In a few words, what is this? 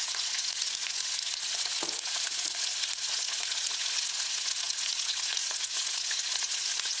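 frying food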